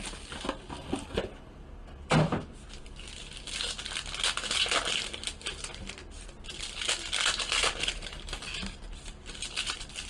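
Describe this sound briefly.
Hands unsealing and opening a cardboard trading-card hobby box and its wrapped packs: crinkling and tearing of plastic wrap, with scattered sharp taps and knocks of cardboard being handled.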